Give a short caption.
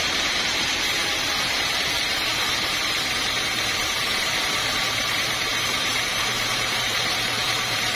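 Band sawmill running steadily with its blade cutting lengthwise through a dry teak log. The noise holds constant throughout.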